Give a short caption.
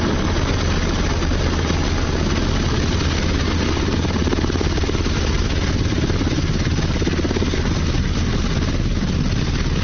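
Helicopter approaching, with steady rotor and engine noise.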